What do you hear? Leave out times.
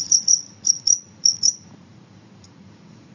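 Genggong cricket, a large field cricket, chirping noisily.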